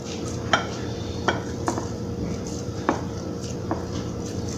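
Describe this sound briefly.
Occasional light clicks and clinks against glass bowls as cheese sticks are dipped by hand in egg wash and crumb coating, over a steady low hum.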